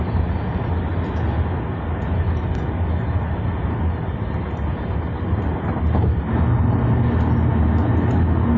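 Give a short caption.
Loud tyre and road noise inside a car's cabin at freeway speed, with the engine's low hum beneath.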